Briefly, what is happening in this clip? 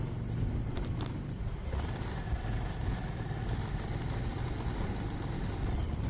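Motorbike engine running at low speed in slow, congested traffic, its note rising and falling with the throttle over a heavy low rumble.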